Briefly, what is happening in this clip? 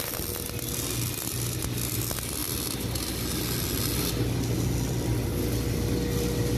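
MIG welding: the arc hisses and crackles in runs that stop and restart, over a steady low hum from the machinery.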